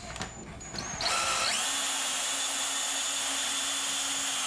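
Cordless drill driving a screw through a door brace's base plate into a wood floor. After a few light clicks, the motor starts about a second in, its whine rising in pitch just after starting. It then runs steadily for about three and a half seconds and stops suddenly.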